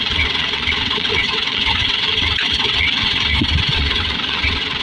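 Diesel engine of a light dump truck idling with a steady low rumble, with one sharp click about halfway through.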